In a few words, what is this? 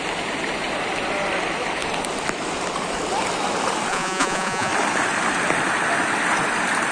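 waterfall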